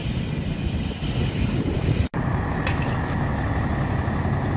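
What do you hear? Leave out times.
Fire apparatus diesel engines idling with a steady low rumble.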